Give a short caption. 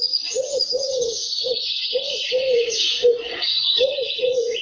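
Eurasian collared dove cooing.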